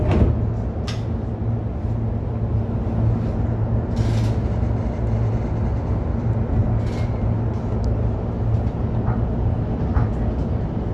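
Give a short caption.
E233-1000 series electric commuter train running along the track, heard from its front car: a steady low hum under the floor, with scattered sharp clicks and knocks from the wheels on the rail.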